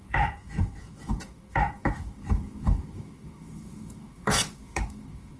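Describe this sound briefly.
Kitchen knife mincing boiled egg whites on a wooden cutting board: irregular taps of the blade striking the wood, a few sharper knocks among lighter ones, with short pauses between.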